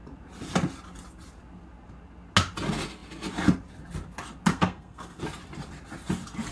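A cardboard box being handled and opened: a series of short knocks, taps and scrapes of cardboard as the box is turned and its taped flaps are pulled open, with the loudest knock about two and a half seconds in.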